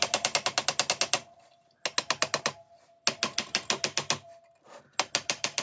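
Rubber mallet tapping rapidly on an electric motor's housing, about ten quick blows a second, in four short runs with brief pauses between, to knock the motor's end cover loose for disassembly. A faint ring is left in each pause.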